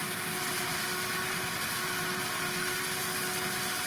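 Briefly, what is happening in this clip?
Farm machinery at a corn-silage harvest running at a steady, unchanging speed, with a constant whine over the engine noise.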